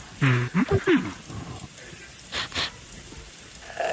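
A man's short wordless vocal sound, a grunt or groan whose pitch bends up and down, about half a second in. It is followed by two brief noisy sounds about two and a half seconds in.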